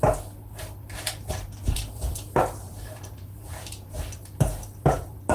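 Wooden spoon stirring a thick oat and carrot flapjack mixture in a stainless steel mixing bowl, with soft scraping and about five sharp, irregular knocks of the spoon against the bowl, three of them close together near the end.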